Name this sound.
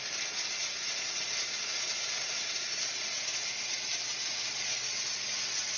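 power drill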